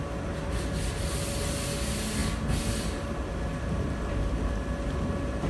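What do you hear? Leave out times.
Interior running noise of a JR West 123 series electric railcar pulling away from a station and moving off, with steady motor tones over the rumble.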